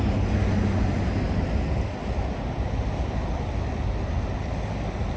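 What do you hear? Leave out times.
Steady low rumble of outdoor background noise: wind on the microphone mixed with distant road traffic.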